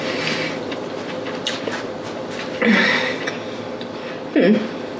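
Eating sounds: a metal fork clicking faintly against food and a plate, with two short voiced mouth sounds, one about three seconds in and a louder one near the end.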